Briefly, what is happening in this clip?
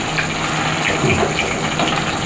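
Chicken wings shallow-frying in hot oil in a kadai: a steady sizzle with scattered small crackles. A slotted steel spatula scrapes and taps now and then as the pieces are turned.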